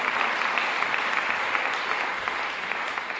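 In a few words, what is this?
crowd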